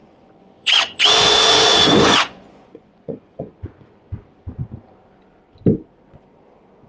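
Cordless drill drilling a rivet hole: a short blip about half a second in, then about a second of steady running with a high whine. After it come a few light knocks and clunks.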